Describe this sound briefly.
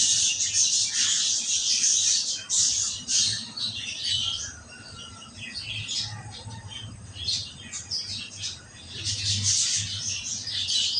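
Butter simmering into ghee in a pan, sizzling and crackling with many fast small pops as its water boils off and the milk solids brown.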